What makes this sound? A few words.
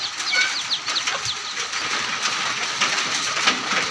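rain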